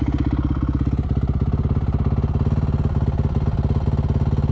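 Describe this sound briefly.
Dirt bike engine running steadily at low revs, close to the microphone.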